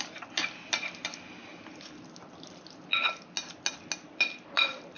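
Wooden chopsticks clicking and scraping against a coated frying pan while stirring spaghetti, then a quick run of louder, ringing clinks from about three seconds in as the noodles are pushed from the tilted pan onto a ceramic plate.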